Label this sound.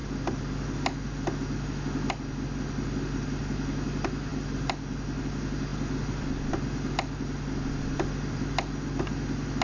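hum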